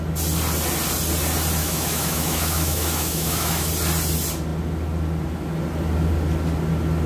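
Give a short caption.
Steady low machine hum under a loud, even hiss, with no speech.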